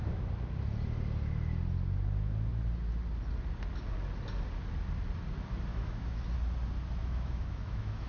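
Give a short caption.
City street traffic: cars passing with a steady low rumble of engines and tyres.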